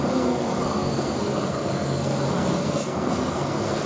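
Hino dump truck's diesel engine working steadily under load as the truck climbs a steep hairpin close by.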